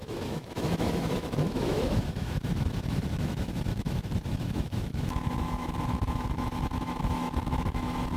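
Motorboat underway at speed, its 200 hp Mercury outboard running steadily under heavy wind rush and water noise on the microphone. A steady higher tone joins about halfway through.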